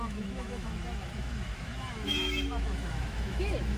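Car engine and road rumble heard inside the cabin while driving slowly, with a short horn toot a little over two seconds in.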